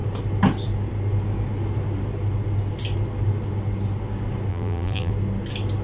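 Kitchen scissors snipping the antennae off raw shrimp: a few short, sharp snips, the loudest near the end, over a low steady hum.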